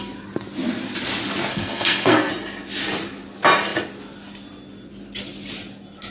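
A few light knocks and clinks of dishware, the loudest about two seconds in and another about three and a half seconds in, over a faint steady hum.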